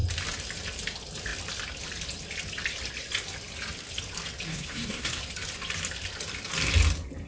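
Tap running as hands are washed under it: the water comes on just after the start, runs steadily, swells briefly and is shut off about six and a half seconds in.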